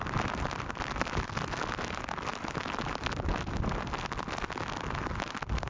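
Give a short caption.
Storm wind buffeting the microphone over heavy rain: a steady rushing noise with rumbling gusts.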